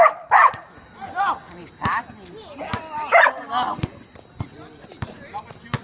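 A border collie barking in short bursts, several times.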